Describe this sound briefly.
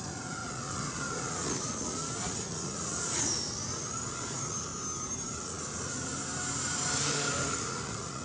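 Walkera V120D02S mini electric flybarless RC helicopter in flight: a high whine from its motor and rotors, its pitch repeatedly gliding up and down as the helicopter manoeuvres, swelling louder a few times as it passes closer.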